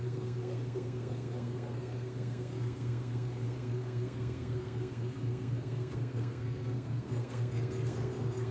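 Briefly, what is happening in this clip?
Late-1970s Maytag A806 top-load washing machine running mid-cycle, its motor giving a steady hum with a few steady higher tones above it.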